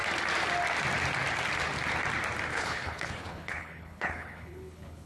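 Audience applauding, the applause dying away over about four seconds and ending in a few scattered single claps.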